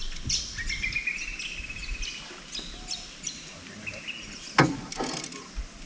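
Wild birds calling: a rapid trill about a second in, scattered short high chirps, and a louder call sliding down in pitch near five seconds.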